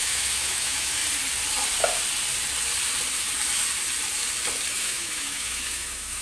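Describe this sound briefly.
Diced carrot and potato sizzling in margarine in a wok as they are stirred with a spatula.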